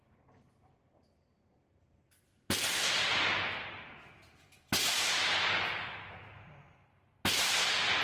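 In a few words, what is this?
pistol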